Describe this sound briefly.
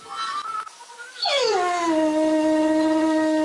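Boxer dog howling.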